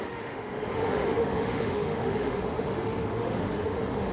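Thameslink Class 700 electric multiple unit running past the platform: steady rumble and rail noise with a steady hum, growing louder about a second in.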